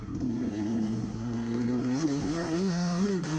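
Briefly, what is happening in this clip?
2018 KTM 150 SX two-stroke motocross bike engine being ridden hard, revving up and down repeatedly, its pitch climbing and falling with each burst of throttle.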